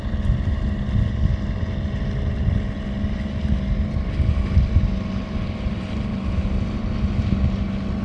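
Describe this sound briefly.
Wind buffeting the microphone, a rough, uneven low rumble, over a steady low hum.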